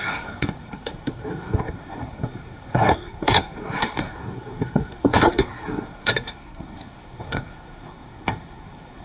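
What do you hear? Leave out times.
Hand tools clicking, knocking and scraping against a chainsaw being taken apart.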